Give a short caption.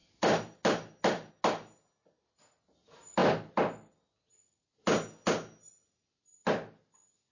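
Hand hammer nailing wooden floorboards onto a platform frame: sharp strikes in quick runs of two to five.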